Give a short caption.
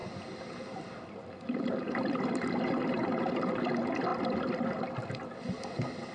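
Scuba diver's exhaled bubbles rushing out of the regulator, heard underwater, in two bursts.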